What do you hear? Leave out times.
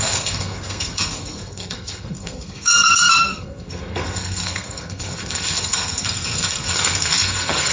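Rustling and scratching of a puppy scrambling about on a plastic tarp and play mat.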